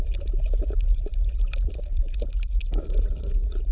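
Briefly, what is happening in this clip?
Underwater ambience: bubbling water with irregular crackles and clicks over a steady low hum.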